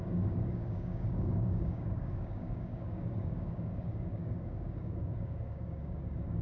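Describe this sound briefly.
Road and engine noise inside a moving Maruti Suzuki Baleno's cabin: a steady low rumble that swells briefly a couple of times.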